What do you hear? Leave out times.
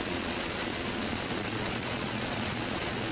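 Electric desk fan wrapped in a large plastic bag: a few small knocks and rustles.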